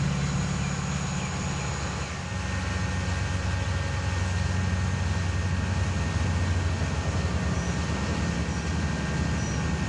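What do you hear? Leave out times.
A 2007 Sterling Acterra bucket truck's engine running steadily while it powers the hydraulics of the Altec AM55 aerial boom as the boom moves.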